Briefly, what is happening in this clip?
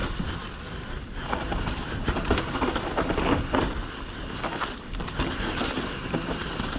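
A mountain bike riding down a rough trail: a steady rumble of tyres over dirt and rocks, broken by frequent knocks and rattles from the bike.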